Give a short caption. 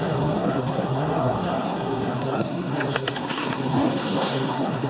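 Steady room noise from the florist's workroom with soft handling sounds, as hands bend and wire the corsage stems.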